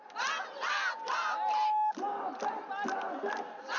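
A crowd of protesters shouting slogans together, mostly young women's voices, with rhythmic hand clapping in the second half.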